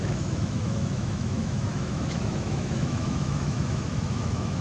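A steady low rumble, even in loudness throughout.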